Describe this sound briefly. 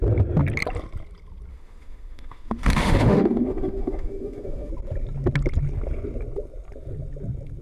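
Water sloshing and gurgling against a waterproof camera as it dips in and out of the sea, with irregular splashes and a low underwater rumble.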